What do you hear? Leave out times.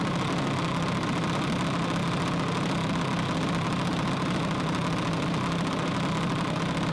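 Junior dragster's single-cylinder engine idling steadily and loudly, warmed up before a run.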